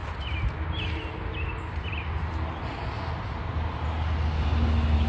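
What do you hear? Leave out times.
Footsteps crunching through dry fallen leaves.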